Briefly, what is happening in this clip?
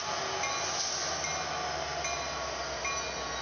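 Union Pacific and Norfolk Southern diesel-electric freight locomotives running loud and steady as they pull a manifest train out of a siding.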